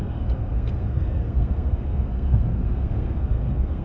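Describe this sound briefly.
Steady low rumble of road and engine noise inside a moving vehicle's cabin at highway speed, with a few faint light ticks now and then.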